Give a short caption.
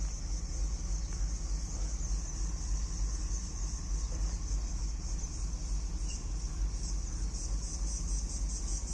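A chorus of insects buzzing steadily and high-pitched.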